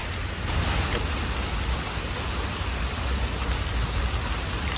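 Steady outdoor hiss with a low rumble underneath, with no distinct events.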